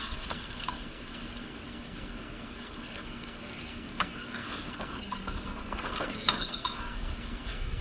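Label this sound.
frying fish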